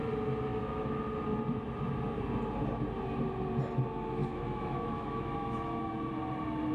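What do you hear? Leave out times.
JR East E501 series electric train slowing for a station stop: the traction motors' whine falls steadily in pitch as the train decelerates, over the running noise of wheels on rail. Thin high brake squeals come in during the later part.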